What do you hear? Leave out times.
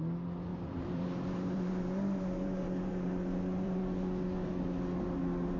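Jet ski engine running under way.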